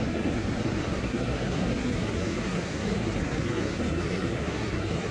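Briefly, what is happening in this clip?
Ocean surf breaking on a sandy shore, a steady rushing noise, with wind on the microphone.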